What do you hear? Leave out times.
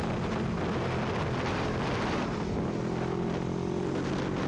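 Sport motorcycle engine heard from the rider's seat, running steadily at road speed.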